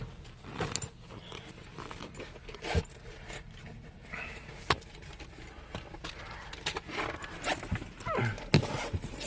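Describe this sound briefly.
Handling noise from a phone camera being moved about.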